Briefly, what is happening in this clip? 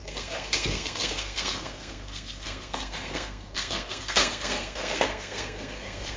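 Pet ferrets scampering and tussling on a shaggy rug and crawling through flexible corrugated plastic tubes.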